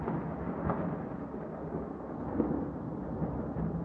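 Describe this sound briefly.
Thunder.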